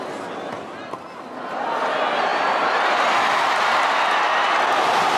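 Large tennis stadium crowd reacting during a long rally, its noise swelling from about one and a half seconds in and staying loud.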